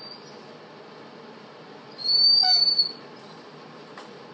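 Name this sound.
dog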